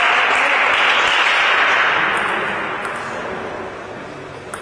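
Audience applause in a large hall after a point in a table tennis match, dying away over the first few seconds. A couple of sharp taps sound near the end.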